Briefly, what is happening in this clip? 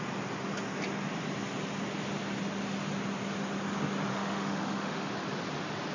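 Steady drone of running industrial machinery: a constant hum under an even rushing noise, unchanging throughout.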